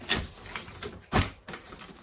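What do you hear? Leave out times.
Packaging being handled in a foil-lined insulated delivery box: the foil liner crinkling and wrapped packs of meat being shifted and lifted out. After a quiet start, there is a run of short knocks and rustles.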